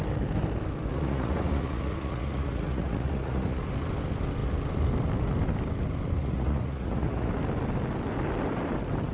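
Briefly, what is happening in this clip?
Powered parachute's engine and pusher propeller running steadily in flight, its note shifting a few times, over a constant rush of air noise.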